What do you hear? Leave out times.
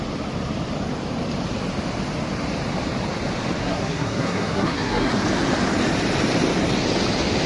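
Water rushing over the outflow weir of a spring-fed pond.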